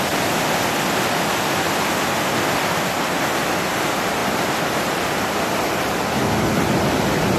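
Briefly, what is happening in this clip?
Kivach waterfall, a large lowland waterfall, rushing with a steady wash of falling water and rapids.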